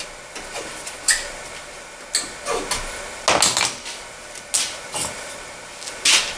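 Sheet-metal parts, a galvanized steel fan adapter and a blower housing on its metal base plate, being handled and fitted together: scattered knocks and light metal clatters, the loudest cluster about halfway through and another strong knock near the end.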